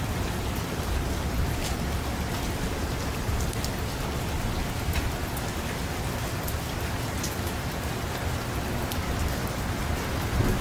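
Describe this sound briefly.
Steady rain.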